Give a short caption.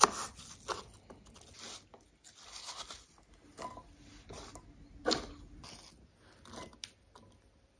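Knife chopping on a cutting board.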